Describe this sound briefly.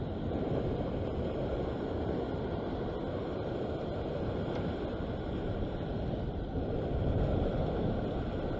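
Ocean surf washing over a coastal rock ledge, mixed with wind on the microphone: a steady rushing noise with no distinct events.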